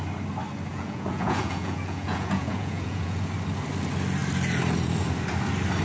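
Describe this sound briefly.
The diesel engine of a LiuGong 922D crawler excavator runs steadily while it digs, with a few short knocks.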